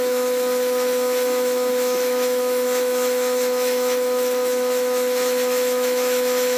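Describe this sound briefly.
Hot air rework station blowing hot air through its nozzle onto a chip to melt the solder: a steady rush of air with a constant whine from the blower.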